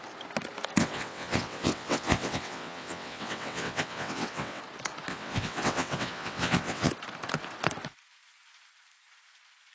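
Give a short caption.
Rain falling, with many sharp, close drops pattering and dripping off a sheet-metal roof edge.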